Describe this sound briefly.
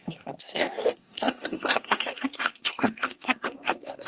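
Close-miked eating sounds: wet chewing and crunching of mouthfuls of spicy malatang hot pot, with sips of broth from a spoon.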